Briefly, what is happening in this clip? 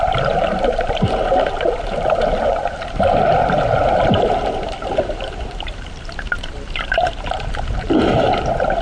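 Muffled water sounds heard through a GoPro's waterproof housing underwater.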